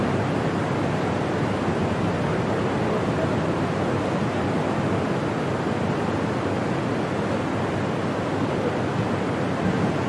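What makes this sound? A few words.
ambient noise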